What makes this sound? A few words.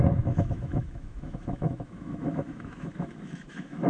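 wind noise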